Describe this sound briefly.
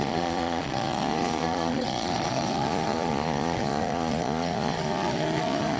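Road-trail motorcycle engine revving hard through a burnout, its rear tyre spinning on the tarmac.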